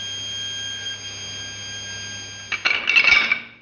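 Table saw and cordless drill running with a steady high whine and a low hum, as the drill turns square stock against the blade in a homemade dowel-making jig. Near the end the whine stops and there is a brief clatter of hard knocks and clinks.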